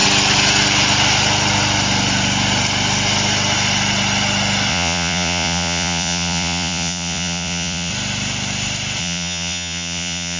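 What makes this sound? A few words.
mower engine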